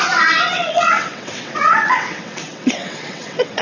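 A baby vocalising in high-pitched squeals and babble for the first second or so and again briefly about two seconds in, then a few short sharp taps near the end.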